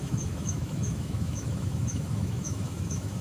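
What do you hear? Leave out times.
Steady low outdoor rumble on the shore.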